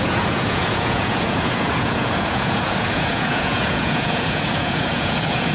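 Fire truck engine running close by, a steady rumbling noise with no breaks.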